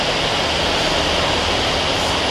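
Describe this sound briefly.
Boeing 737-800's CFM56-7B turbofan engines at low taxi power as the airliner taxis.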